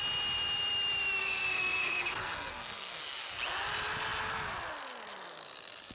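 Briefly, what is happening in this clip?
Electric drill with a 1/4-inch carbide-tipped bit drilling through a steel saw blade held in a vise.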